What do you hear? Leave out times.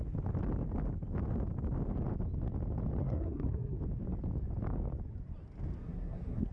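Wind buffeting a helmet-mounted microphone while riding a Kymco Xciting 250 scooter, its single-cylinder engine running underneath.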